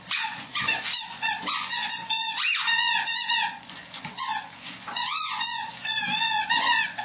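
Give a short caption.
A small rubber squeaky toy squeaking over and over as a Greater Swiss Mountain Dog chews and squeezes it in its jaws. The squeaks are short and high and come in quick runs of several at a time, with brief pauses between the runs.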